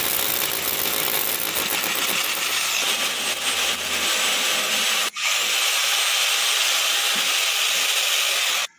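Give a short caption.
Hammer drill with a masonry bit boring into a plastered wall, a loud steady grinding rattle.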